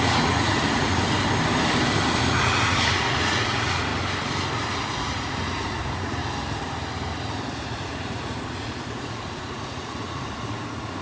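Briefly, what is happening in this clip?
Airbus H145 helicopter running on the pad, its twin turboshaft engines and turning rotor making a loud, steady whine and rush.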